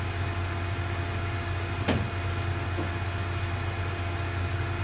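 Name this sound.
machine hum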